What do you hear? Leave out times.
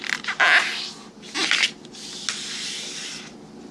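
A sheet of paper being folded in half lengthwise and creased flat by hand: papery rustling and short scraping swishes as the palms smooth down the fold.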